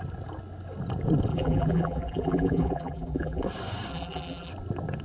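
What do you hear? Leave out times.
Scuba diver breathing through a regulator underwater.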